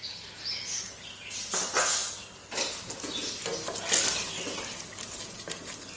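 A wooden spoon stirring thick chicken gravy in a steel pot, giving irregular wet, sloshing strokes, over a low steady hum.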